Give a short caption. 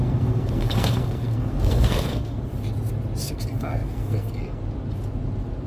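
Steady low engine and road drone inside a moving car's cabin.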